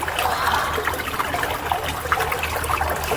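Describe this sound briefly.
Water trickling into a small rocky pool, with small splashes and drips as a hand reaches into the shallow water.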